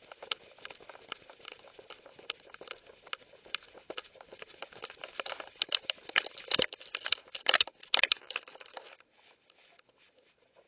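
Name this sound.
dog collar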